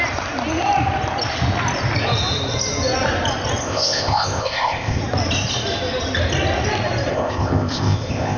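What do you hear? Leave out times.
Indoor basketball game sound in a large gym: a ball bouncing on the hardwood court among indistinct voices of players and spectators, echoing in the hall.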